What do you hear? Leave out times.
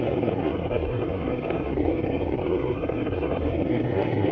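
Onboard sound of an adventure motorcycle's engine running steadily at low trail speed, its pitch rising and falling a little as the throttle is worked.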